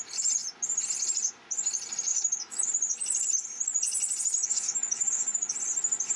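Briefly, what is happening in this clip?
Pearly-eyed thrasher nestlings begging for food.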